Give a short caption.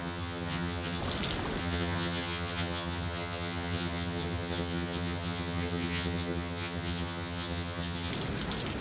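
Moderate rain falling steadily, with scattered sharp ticks of individual drops striking close by.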